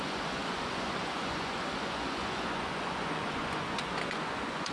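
Steady rush of river water spilling over a weir, with three short sharp clicks near the end.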